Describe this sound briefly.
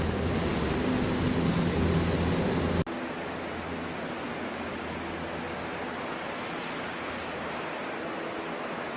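LCAC hovercraft running on its air cushion: a steady, even noise of its gas turbines, ducted propellers and the spray thrown up by the cushion.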